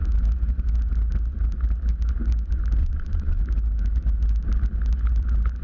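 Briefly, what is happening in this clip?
Cozy Mk4's rear-mounted pusher engine running steadily at low power, heard from inside the cockpit as a deep, even rumble while the plane rolls over the dry lakebed.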